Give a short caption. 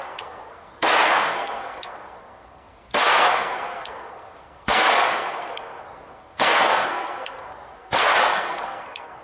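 Chiappa 1911-22 .22 LR pistol being fired repeatedly.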